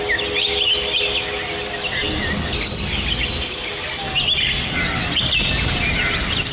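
Wild birds chirping and calling: many short, quick chirps and trills over a faint, steady outdoor background.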